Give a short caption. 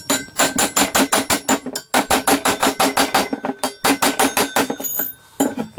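Hammer driving a steel cold chisel into metal.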